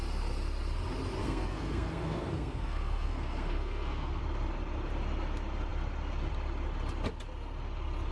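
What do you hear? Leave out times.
School bus diesel engine running loud.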